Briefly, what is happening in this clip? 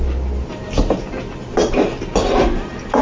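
Metal cutlery clinking and scraping against bowls during eating, with about eight short, scattered clinks.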